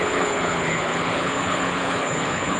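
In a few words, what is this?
tractor engine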